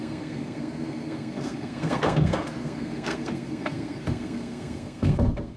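Steady low hum with a cluster of knocks about two seconds in and a louder pair of thumps near the end, household knocks of the cupboard-or-door kind.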